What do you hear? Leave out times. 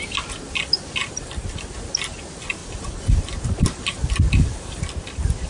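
Fishing rod and spinning reel being handled and wound.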